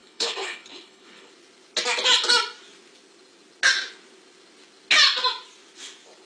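A baby laughing in short bursts of high, squealing giggles, about five of them, the longest about one and a half seconds in, as a boxer dog nuzzles at its face.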